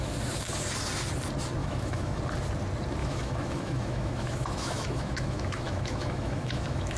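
French bulldog biting and chewing kernels off a cooked corn on the cob held in front of it, with irregular crunching clicks over a steady low hum.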